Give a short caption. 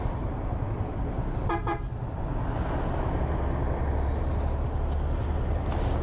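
Riding sound of a Yamaha R15 V3 motorcycle: its 155 cc single-cylinder engine running under a steady rush of wind on the microphone.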